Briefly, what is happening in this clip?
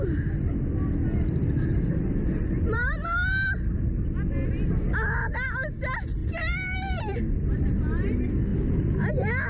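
Two girls moaning, wailing and squealing in fear on a reverse-bungee slingshot ride.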